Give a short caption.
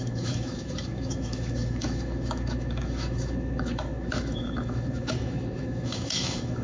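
Hands handling an oil filter housing cap and a new paper filter cartridge while fitting the new O-ring: scattered light clicks and scrapes.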